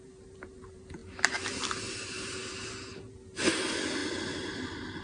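A slow, deep breath: a long inhale starting about one and a half seconds in, then a louder exhale that starts suddenly just past the middle and fades away. A few faint clicks come before it.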